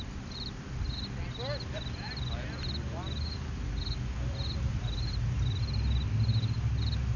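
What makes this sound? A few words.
insects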